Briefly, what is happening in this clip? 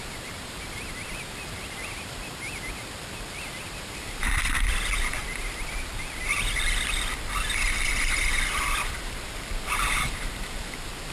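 Water lapping and sloshing against a kayak's hull in irregular splashy patches.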